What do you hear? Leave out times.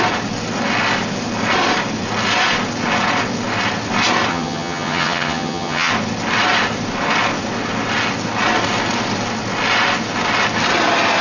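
Gas cutting/welding torch flame hissing steadily as it heats a small steel bar red-hot.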